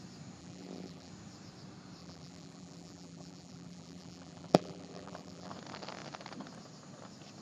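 Crickets chirping steadily. About four and a half seconds in comes a single sharp bang of a firework, followed by a second or two of crackling pops.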